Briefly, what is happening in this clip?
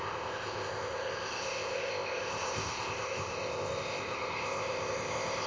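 New Holland T7060 tractor's six-cylinder diesel running steadily under load while pulling a slurry tanker.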